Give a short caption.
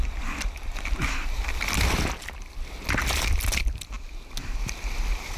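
Seawater splashing and sloshing around a mouth-mounted GoPro at water level, over a constant low rumble of water buffeting the camera housing. Several loud splashes of breaking whitewater come through.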